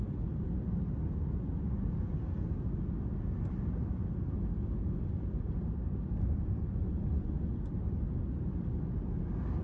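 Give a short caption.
Steady in-cabin road noise of a car cruising along a highway: an even low rumble of tyres and engine that holds the same level throughout.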